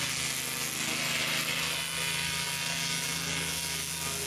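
Backpack paramotor's engine and propeller running steadily, a continuous buzz with an even pitch.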